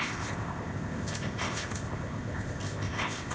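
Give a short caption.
Kitchen knife slicing a lemon on a plastic cutting board.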